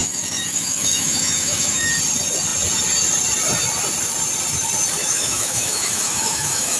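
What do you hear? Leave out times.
A T.36 band saw mill running.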